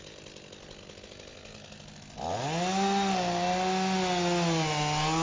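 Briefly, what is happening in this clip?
Two-stroke gasoline chainsaw cutting up fallen tree limbs.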